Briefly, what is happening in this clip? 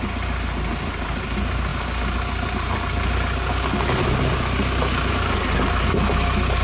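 Mahindra Thar 4x4's engine running at low revs as it crawls along a rutted dirt trail, a steady low rumble growing louder as the vehicle approaches. A few sharp clicks sound along the way.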